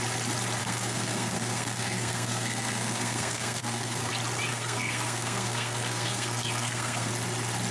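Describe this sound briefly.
Karahi gravy sizzling in the wok, a steady even hiss with faint crackles, over a low steady hum.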